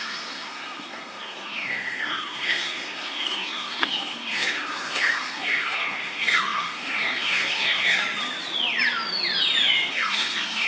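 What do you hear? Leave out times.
Birds chirping: many short, falling chirps overlapping one another, over a steady outdoor background.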